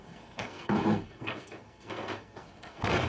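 Several knocks and thumps, then a door slammed shut about three seconds in, the loudest sound here.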